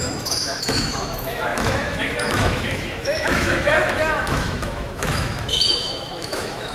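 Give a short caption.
Basketball game in a large gym: the ball bouncing on the hardwood court in repeated knocks, with voices of players and spectators calling out throughout and a few brief high squeaks.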